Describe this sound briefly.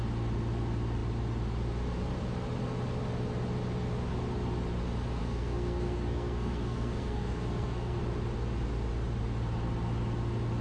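Cessna 172's piston engine and propeller droning steadily in cruise descent, heard inside the cockpit as a deep, even hum.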